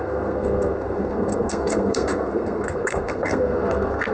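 A guinea pig biting and chewing a slice of tomato: an irregular run of small sharp clicks from its teeth, coming in quick clusters.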